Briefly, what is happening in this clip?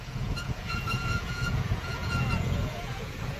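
Motorcycle engines and road rumble from riding in a dense pack of motorbikes. Horns honk over it.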